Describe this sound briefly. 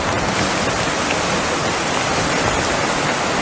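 Muddy creek in flood rushing through its channel: a steady, even rush of water.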